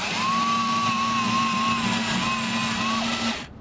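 Boat trim tab actuator motor running as the tabs are driven up, a steady whine with a slightly wavering pitch that cuts off about three and a half seconds in, when the actuator rods are retracted.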